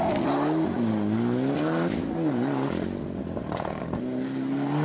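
Mitsubishi Lancer Evolution rally car's turbocharged four-cylinder engine revving hard as it accelerates away through a corner. Its pitch rises and falls several times, then climbs steadily near the end.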